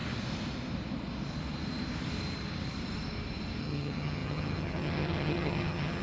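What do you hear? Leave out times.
Boeing 737 jet airliner's engines running.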